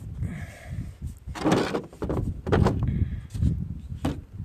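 Several knocks and scrapes as a hand-held ammonite fossil stone is handled over a ribbed plastic pickup bed liner, over a steady low rumble.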